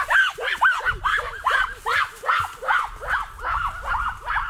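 A dog yelping rapidly, about four to five short yelps a second, each rising and falling in pitch.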